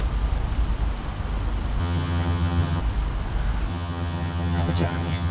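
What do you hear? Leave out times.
A steady low rumble, with scattered light clicks and rustles from a jack pike being handled in a mesh landing net by gloved hands.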